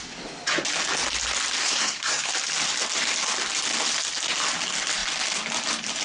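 Plastic packaging crinkling and crackling as it is handled and opened, starting about half a second in.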